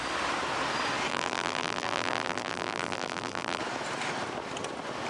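Steady rushing street noise heard while moving through busy city streets: motorbike traffic and wind on the microphone.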